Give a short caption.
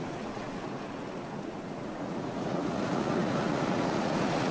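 Sea surf washing against a rocky shore: a continuous rush that swells a few times.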